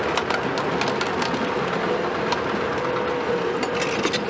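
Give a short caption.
Cat 352F XE excavator travelling on its steel crawler tracks, its Cat C13 diesel running under load with a steady whine, while the track links clank and click continuously.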